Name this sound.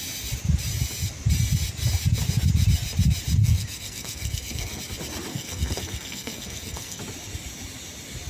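pen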